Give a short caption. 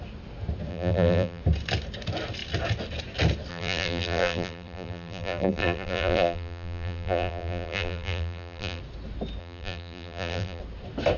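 Hand work on a wooden trailer frame: scattered clicks, taps and rubbing from handling tools and tape.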